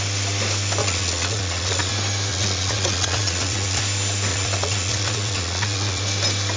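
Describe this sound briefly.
Automated MCB box clamping and screwing assembly machine running: a steady low hum with frequent small clicks and ticks from its mechanisms.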